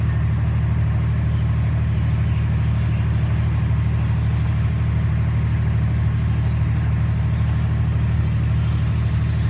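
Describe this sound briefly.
Steady low drone of an idling diesel engine on a standing passenger train, holding an even level throughout.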